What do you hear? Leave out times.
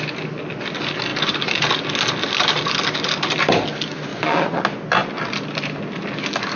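Small screwdriver turning out screws from the plastic bottom case of a Dell Inspiron 3000 laptop: a run of light ticks and scrapes, with a few sharper clicks.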